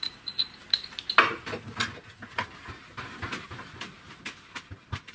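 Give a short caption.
Light clinks and knocks of small steel parts being handled.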